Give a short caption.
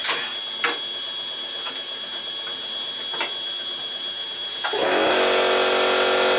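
Repaired Bosch front-loading washing machine being started: a few sharp clicks.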